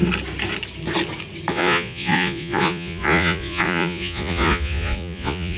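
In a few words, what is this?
mortar and pestle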